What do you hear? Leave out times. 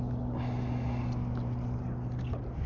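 Boat motor running steadily with a constant low hum.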